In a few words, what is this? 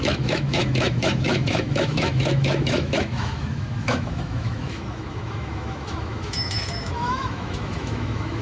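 ladle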